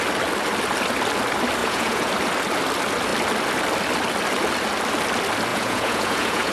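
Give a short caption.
A natural stream flowing steadily, a constant rush of running water with no change in level.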